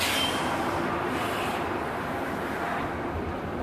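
Road and tyre noise heard inside the cabin of a Jaguar I-PACE electric robotaxi driving along a city street: a steady hiss and rumble with no engine note. A brief faint high tone sounds right at the start.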